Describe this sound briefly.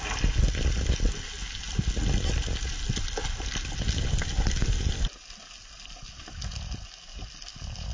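Underwater ambience.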